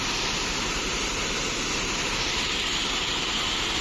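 Steady rushing of a shallow, rocky mountain river running in white-water rapids.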